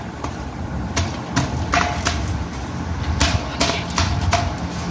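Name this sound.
hands patting bread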